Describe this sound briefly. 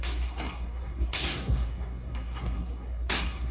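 Allen wrench turning an assembly screw into a flat-pack bookcase panel by hand.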